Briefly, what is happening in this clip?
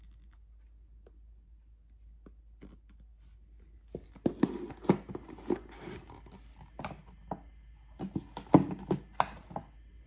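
Hands handling a cardboard pistol box and its contents: paper and plastic wrapping rustling and crinkling in irregular bursts, with a few light knocks as the box and items are picked up and set down.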